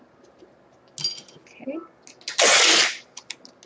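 Masking tape and plastic wrap being handled on a canvas frame: a few small clicks and rustles, then a short, loud tearing noise of just over half a second about two and a half seconds in, followed by several light clicks.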